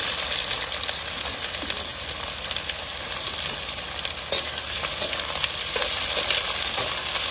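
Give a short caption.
Sliced onions sizzling as they fry in hot oil in an aluminium kadai, with a slotted metal spatula stirring and scraping through them. The steady sizzle eases slowly.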